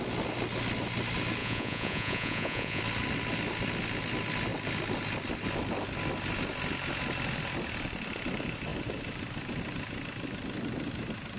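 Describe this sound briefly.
Small boat's motor running steadily under way, with water rushing along the hull.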